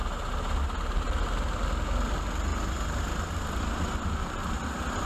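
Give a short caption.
Several Sodi RT8 rental karts' four-stroke engines running in a pack at low throttle, growing slowly louder.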